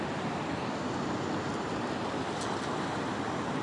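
Fast, turbulent river rapids rushing steadily, a constant roar of churning water.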